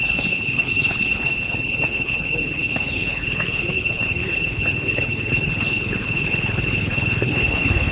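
Steady high-pitched trilling of insects in the trees, one unbroken tone, with faint short chirps and a few light clicks over it.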